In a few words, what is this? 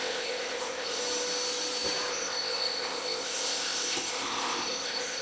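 vacuum cleaner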